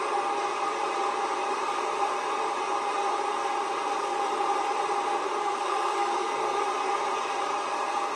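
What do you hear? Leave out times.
Fast river water rushing and churning into white water, a steady, loud rush that does not change.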